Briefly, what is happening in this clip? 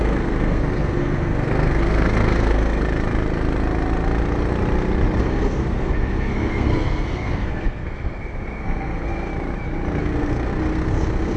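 Four-stroke indoor rental kart engines running, the nearest engine's note climbing and dropping again and again as the kart accelerates and slows around the track.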